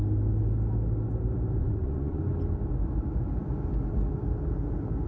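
Road and engine rumble heard inside the cabin of a moving car: a steady low rumble with a low hum that fades about halfway through and a faint tone slowly rising in pitch.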